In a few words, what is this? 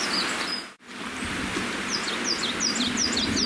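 bird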